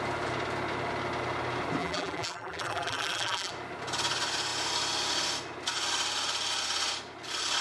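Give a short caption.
Wood lathe running with a steady motor hum while a turning gouge cuts a spinning wooden bowl, giving a rushing scrape of wood being cut.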